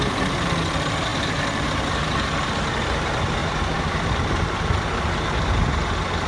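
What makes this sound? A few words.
truck engine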